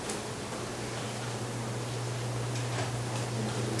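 Steady hiss with a low, even hum: classroom room noise and recording hiss, with a few faint brief scratches.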